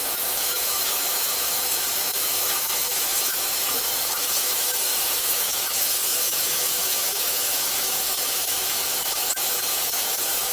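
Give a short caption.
Bathroom sink faucet running steadily into the basin while makeup sponges are squeezed and rubbed under the stream.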